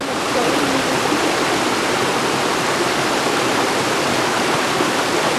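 Small waterfall on a woodland stream, water splashing steadily over rocks into a shallow pool.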